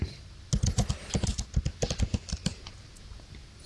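Typing on a computer keyboard: a quick run of about a dozen keystrokes over roughly two seconds, then it stops.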